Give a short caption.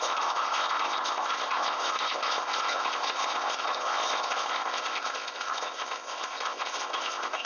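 Rainwater running out of a downspout and splashing into a puddle on paving: a steady, dense run of fast fine ticks and splashes over a hiss, with no low end.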